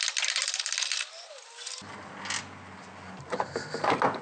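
Ratchet wrench clicking rapidly as a 10 mm bolt is turned out, then scattered clicks and knocks of the tool and parts being handled.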